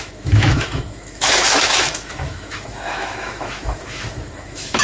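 Kitchen handling noises: a soft knock, a brief rustling clatter about one and a half seconds in, and a sharp clink near the end.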